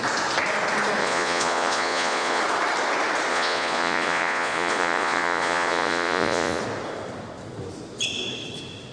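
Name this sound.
applause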